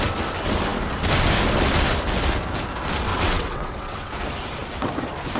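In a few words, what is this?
noise burst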